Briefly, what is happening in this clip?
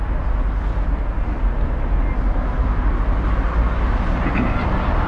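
Busy city-street traffic.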